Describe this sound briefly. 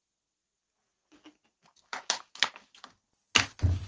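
Crackling and clicking of plastic being handled close to the microphone: a plastic water bottle and a small plastic packet.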